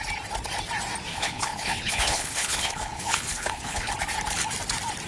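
Jackal pups scrabbling and feeding at an African wild dog's mouth on regurgitated food: a scratchy run of small irregular clicks and scuffs.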